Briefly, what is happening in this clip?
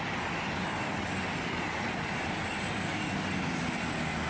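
A train passing along the line.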